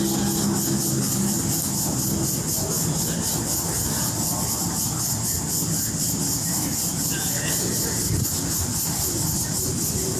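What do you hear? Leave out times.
Insects chirring outdoors in a fast, even, high-pitched pulse.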